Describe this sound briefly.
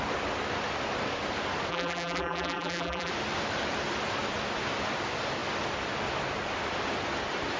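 Steady rushing wind noise on the 360 camera's microphone in flight under a paramotor.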